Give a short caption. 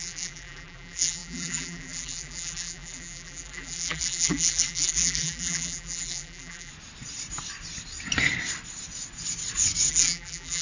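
Kitchen knife stroked back and forth on a wet 2000-grit Chinese natural whetstone coated in slurry: a faint, soft rasping scrape that comes and goes with each pass.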